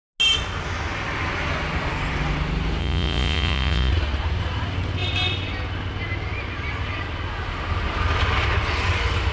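Busy street traffic heard from a parked auto-rickshaw: a steady low rumble of motorcycle and scooter engines that swells twice as vehicles pass, with street voices and a couple of short high tones.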